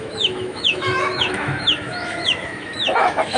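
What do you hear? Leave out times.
Chickens in the background.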